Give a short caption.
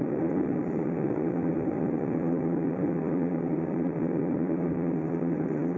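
Airbus A320 cabin noise heard from a window seat over the wing during descent on approach: a steady rush of engine and airflow noise with a constant low hum underneath.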